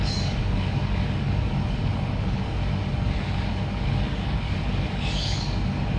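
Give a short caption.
Steady mechanical hum with a low drone and a few fainter steady tones above it, broken by four brief, faint high chirps spread through.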